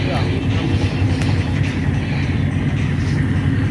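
Steady low motor drone with no change in pitch or loudness.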